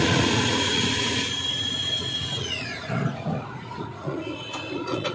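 Fanuc Drill Mate Model-T CNC drilling centre running with a high, steady motor whine that winds down, falling in pitch, about two and a half seconds in. Irregular mechanical clunks and clicks from the machine follow.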